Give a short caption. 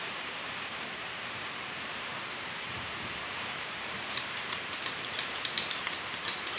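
Metal spoon clinking and scraping against a metal mixing pan of banana cake batter: a few single clinks.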